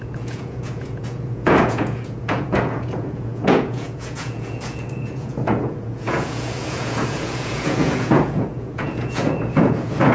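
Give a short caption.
A sheet of plywood handled and laid onto a wooden bed frame's pine slats.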